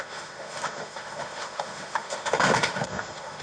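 Handling noise of a body-worn camera on a moving officer: footsteps and gear lightly knocking and rustling, with one louder thump about two and a half seconds in.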